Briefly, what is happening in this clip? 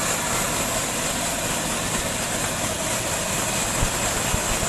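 Bandsaw mill running steadily while it saws a rambutan log.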